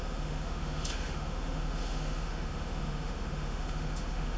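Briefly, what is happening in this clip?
Jaguar X-Type's 3.0-litre V6 engine running steadily at idle, heard from inside the cabin, with a low, evenly pulsing hum.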